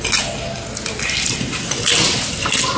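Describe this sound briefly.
A person chewing a mouthful of rice, with faint, scattered wet mouth clicks and smacks.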